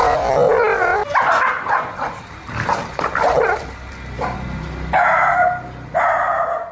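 Dog barking and snarling in rapid, overlapping bursts, then two longer drawn-out cries about five and six seconds in.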